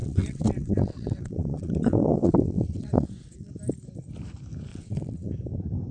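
People talking in a field, over a low rumble and irregular knocks.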